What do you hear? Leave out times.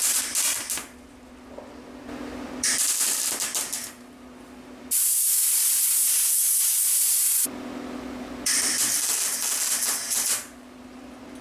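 Wire-feed welder laying beads on a steel exhaust pipe joint.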